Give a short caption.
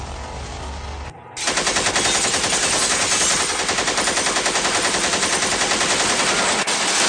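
Recorded machine-gun fire played loud over loudspeakers.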